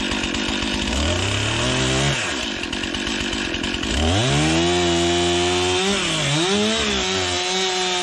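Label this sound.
chainsaw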